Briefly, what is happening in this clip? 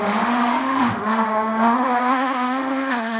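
Rally car engine at full throttle.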